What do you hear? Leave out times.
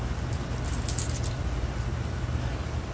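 Small metal tools and hardware clinking and jingling a few times.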